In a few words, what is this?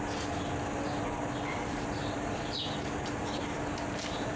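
bird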